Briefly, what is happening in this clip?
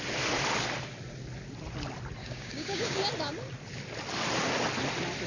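Small waves washing in over a sandy shore.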